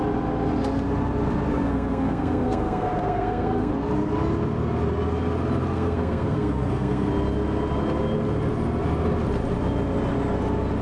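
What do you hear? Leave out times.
Dennis Trident double-decker bus's diesel engine and drivetrain heard from inside the saloon: a steady drone with whining tones that rise and fall in pitch several times as the bus speeds up and slows.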